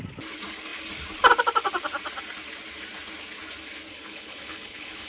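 Herring frying in a pan on an electric stove: a steady sizzle that cuts off suddenly near the end. About one and a half seconds in, a brief loud rapid stuttering sound sits on top of it.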